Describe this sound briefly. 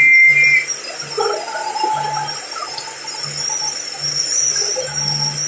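AM radio reception through a clock radio's small speaker: a steady hiss with a low buzz that keeps cutting in and out.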